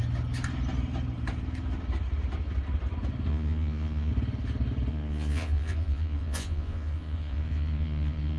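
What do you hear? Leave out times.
Split wooden kindling sticks knocking and clattering a few times as they are stacked into a stone stove's firebox, over a steady low rumble.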